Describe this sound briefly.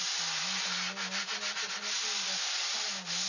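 Hand sanding block rubbed back and forth over a foam surfboard blank: a steady, loud hiss broken by brief gaps as each stroke changes direction.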